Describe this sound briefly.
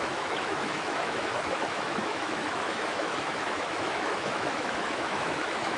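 Shallow rocky stream rushing and splashing over a low cascade, a steady even sound of running water.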